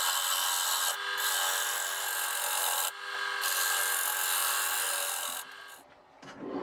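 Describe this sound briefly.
Power sanding: a drill-driven sanding disc rubbing against a poplar bowl spinning on a wood lathe, a steady hissing rasp over the machines' running.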